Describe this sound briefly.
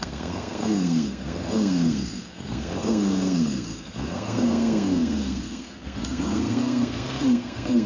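Suzuki GSF600 Bandit's carbureted inline-four engine idling steadily.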